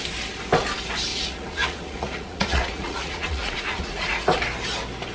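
Wooden spatula stirring and scraping spice paste as it fries in a nonstick wok, with a low sizzle and a few sharp clicks of the spatula against the pan.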